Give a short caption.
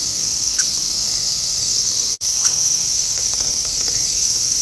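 Steady, high-pitched chirring of an insect chorus, with a fainter pulsing trill coming and going and a few small clicks.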